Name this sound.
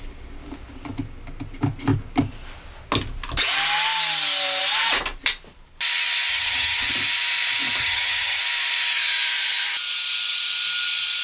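router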